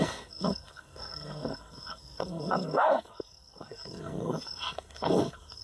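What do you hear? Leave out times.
Puppy giving a string of short barks and growls, about half a dozen separate sounds.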